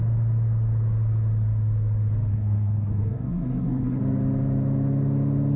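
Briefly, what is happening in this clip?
A car's engine and tyre noise heard from inside the cabin while driving: a steady low drone.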